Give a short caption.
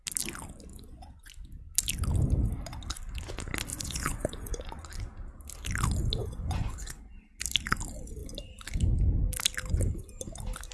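Close-up ASMR mouth sounds right at the microphone: a steady run of wet clicks and pops from lips and tongue.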